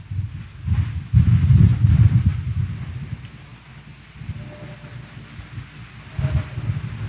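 Low, muffled thumps and rumbling from a congregation shifting onto their knees, heaviest about one to two and a half seconds in, with a brief bump near the end.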